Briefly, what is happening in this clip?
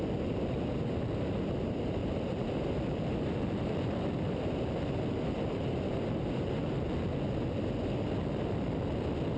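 Off-road race truck running at speed on a dirt track, heard from a camera mounted on the truck: a dense, steady low rumble of engine and ride noise with no let-up.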